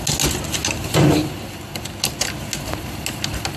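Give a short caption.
Small clicks and taps of a screwdriver and wire being worked into the terminal of a plastic three-phase rotary cam switch as the L1 phase wire is fastened.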